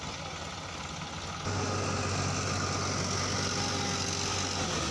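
Diesel tractor engine running steadily. About one and a half seconds in, it turns suddenly much louder and closer, a steady engine note that holds.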